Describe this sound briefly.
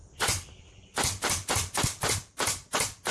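Pneumatic nail gun shooting nails into wood.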